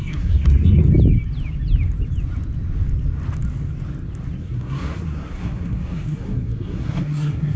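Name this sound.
outdoor ambience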